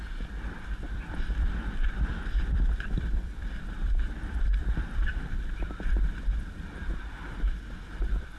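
Wind buffeting the microphone of a helmet-mounted camera on a horse being ridden across grass, a gusty low rumble with scattered faint knocks.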